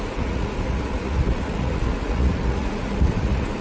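Steady low rumbling background noise with a faint hiss, a little louder for a moment about one and a half seconds in and again near the end.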